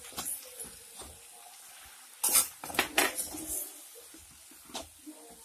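A stirring spoon scraping and knocking against the inside of an earthenware clay pot as chicken and spices are mixed, in irregular strokes with the loudest ones a little past halfway.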